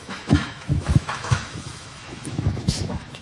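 Room noise during a pause in a lecture hall: a few soft low knocks and faint murmurs, then a short spoken "Yes" near the end.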